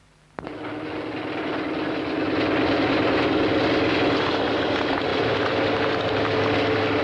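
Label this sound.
excavator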